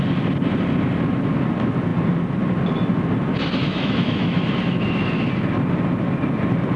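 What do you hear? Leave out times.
Particleboard plant machinery running.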